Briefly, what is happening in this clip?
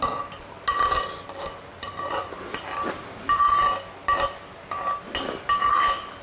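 Wooden spoon scraping and knocking against a plate in repeated strokes, the plate ringing with a clear tone on many of them, as the last of the food is scraped off.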